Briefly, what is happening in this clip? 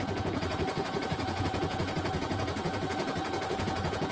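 CNY E900 computerised embroidery machine stitching a design: a fast, even run of needle ticks over a steady motor whine, played back at double speed.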